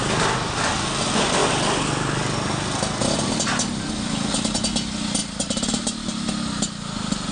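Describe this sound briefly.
Vintage Vespa VBC Super's single-cylinder two-stroke engine running at a steady idle.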